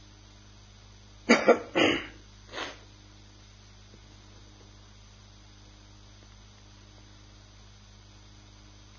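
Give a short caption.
A person coughing.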